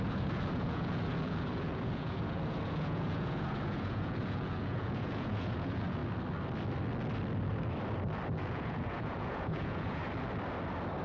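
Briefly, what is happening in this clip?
Continuous air-battle roar: aircraft engines droning with anti-aircraft fire and explosions blended into a steady, dense din.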